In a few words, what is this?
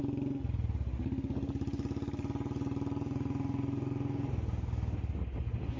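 motorcycle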